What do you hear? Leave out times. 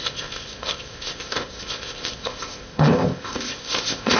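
Work on a car's air intake duct: scattered clicks and knocks of a hose clamp and plastic parts being handled.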